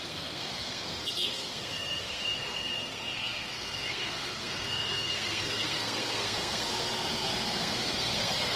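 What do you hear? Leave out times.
Heavy rain falling as a steady hiss, mixed with traffic swishing along a flooded road.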